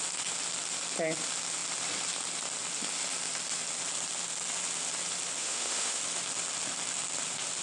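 Mayonnaise-spread bread and sliced turkey frying on a hot griddle: a steady sizzle with a few light ticks and pops scattered through it.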